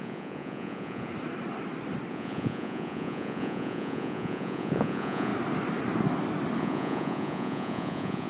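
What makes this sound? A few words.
ocean waves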